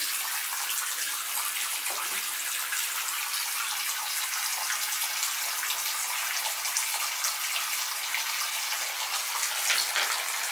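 Bath tap running into a bathtub as it fills: a steady rush of water.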